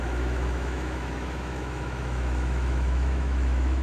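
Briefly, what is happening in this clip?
Massey Ferguson 385 tractor's diesel engine running steadily under load as it pulls a tine cultivator through the soil.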